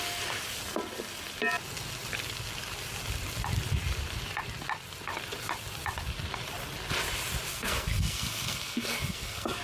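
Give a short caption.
Shrimp and egg stir-frying in a hot metal wok, a steady sizzle under repeated scrapes and knocks of the spatula against the wok, several of which make the wok ring briefly.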